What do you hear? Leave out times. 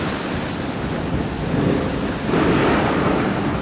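Storm at sea.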